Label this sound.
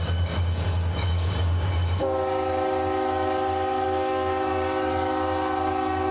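locomotive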